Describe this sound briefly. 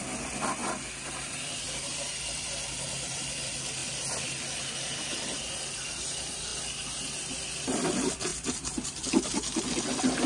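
Scattered clicks and knocks of hands working on an HVAC unit over a low hum.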